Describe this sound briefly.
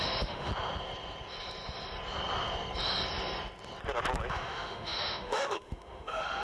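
Indistinct radio voice chatter heard through a loud, steady roar of noise with a constant electrical hum, switching on and off in short stretches.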